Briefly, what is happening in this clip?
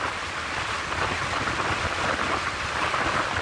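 Steady rush of wind on the microphone, held out of the window of a moving passenger train, over the train's running noise.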